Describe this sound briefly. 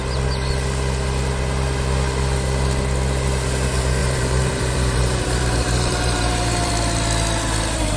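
Tractor engine idling steadily.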